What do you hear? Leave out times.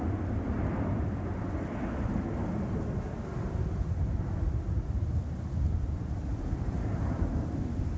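Jet airliner's engines at takeoff power as it climbs away.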